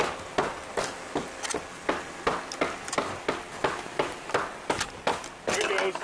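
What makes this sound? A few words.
wood knocking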